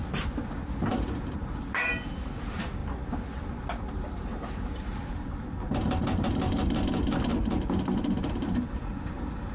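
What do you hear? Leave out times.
Kitchen work at a gas stove: scattered knocks and clinks of pots, pans and lids.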